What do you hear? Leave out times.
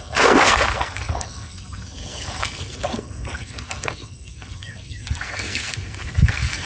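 Shallow muddy water splashing and sloshing as a person wades and gropes through it by hand, in scattered irregular splashes.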